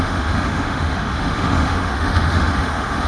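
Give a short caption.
Motorcycle engine running at a steady cruising pace, heard from on the bike, with wind rushing over the microphone.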